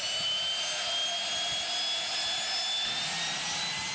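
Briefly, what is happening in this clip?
Aircraft turbine engine spooling up.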